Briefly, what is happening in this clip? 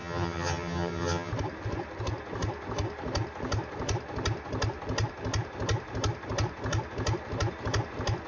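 1952 Gardner 2LW two-cylinder diesel engine.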